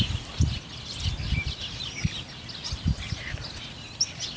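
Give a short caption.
Many short, high bird chirps and peeps, with intermittent low rumbles underneath.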